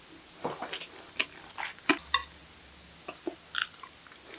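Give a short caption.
Stainless steel spoon clinking and scraping against a ceramic bowl while scooping up egg fried rice, mixed with chewing.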